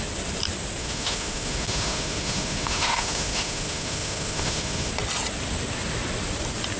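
A plastic fork stirring a creamy mushroom mixture in a small metal pan, giving scattered light clicks and scrapes against the pan, with a longer scrape about halfway and two sharper clicks near the end, over a steady high hiss.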